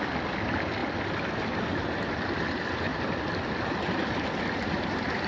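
Shallow glacier-fed mountain creek rushing steadily over a bed of cobbles and gravel.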